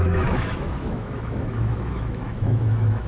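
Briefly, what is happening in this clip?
City bus in motion, heard from inside: a steady low rumble from the engine and tyres, broken by several heavy low thumps.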